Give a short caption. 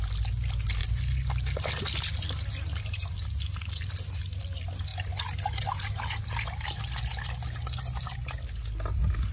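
Water trickling and dripping as hands rub and wash scaled fish in a woven bamboo basket, with many small clicks and scrapes throughout.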